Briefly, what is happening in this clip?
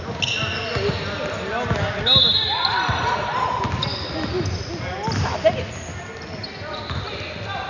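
Indistinct voices of players and spectators calling out in a large, echoing gym, with the thuds of a basketball being dribbled on the hardwood floor.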